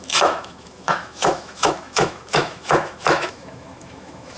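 Chef's knife chopping fresh cilantro on a wooden cutting board, about eight quick strokes at roughly three a second, then stopping.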